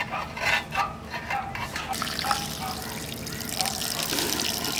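A few short clicks and scrapes from a knife trimming a raw mutton leg in an aluminium bowl. About two seconds in, a steady stream of water starts pouring and splashing onto the meat to rinse it.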